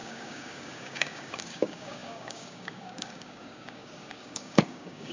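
Handling noise from a plastic AC power adapter being turned over in the hands: scattered light clicks and taps. The sharpest knock comes about four and a half seconds in, followed by a few more near the end.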